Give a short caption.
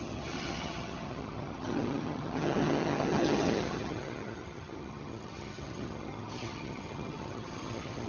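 Guimadira GHE-630 guillotine shear running, with a steady machine hum.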